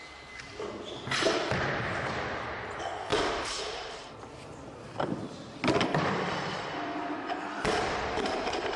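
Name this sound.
barbell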